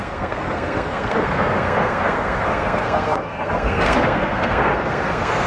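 Continuous rolling rumble of distant multiple-rocket-launcher (Uragan) shelling, the explosions merging into one long roar. It eases briefly about halfway and builds again.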